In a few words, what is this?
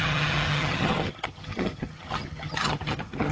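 outboard motor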